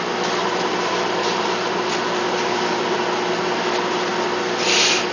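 Sharp Carousel microwave oven running: a steady hum with fan noise. A brief hiss about four and a half seconds in.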